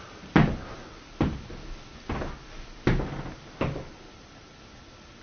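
Five sharp thumps, evenly spaced a little under a second apart, each with a short ringing tail, over a faint steady high hum.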